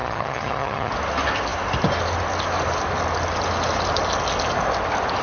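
Water sprinkling from the rose of a metal watering can onto soil and plant leaves, a steady shower of spray.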